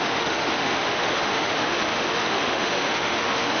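Chewing gum production machinery running: a loud, steady, even hiss-like noise with no rhythm or distinct tones.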